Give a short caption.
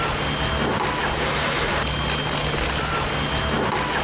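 Cable wakeboard tow system running.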